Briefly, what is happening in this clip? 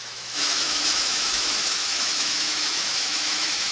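O-gauge three-rail toy trains running on the layout: a steady rushing rattle of wheels and motors on the track with a low hum underneath.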